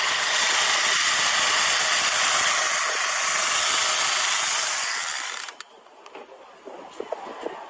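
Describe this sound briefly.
Battery-powered chainsaw attachment mounted under a rifle barrel running.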